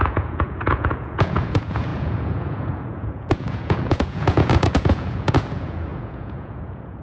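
Aerial firework shells bursting: a string of sharp bangs over a rolling rumble, with a dense volley early on and another about three and a half seconds in, the rumble dying away near the end.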